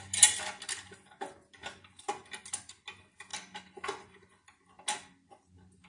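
Irregular light metal clicks and knocks from an old C-clamp being worked on a rear brake caliper to press the piston back, over a low steady hum.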